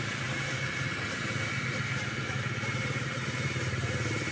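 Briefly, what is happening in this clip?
Radio-controlled Hino dump truck model driving along.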